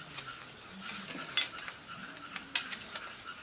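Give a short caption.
Metal clinks and scrapes of a spanner and tappet inspection caps on a Honda CB750 Four's air-cooled cylinder head, as the caps are worked off for a tappet check: scattered sharp clicks.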